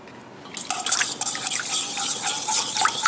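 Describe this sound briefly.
Two light clinks.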